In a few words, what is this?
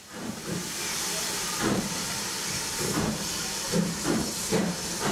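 steam locomotive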